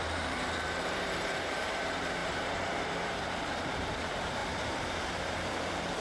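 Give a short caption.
Two coupled Class 156 Super Sprinter diesel multiple units pulling away under power, underfloor diesel engines running with a thin high whine over them.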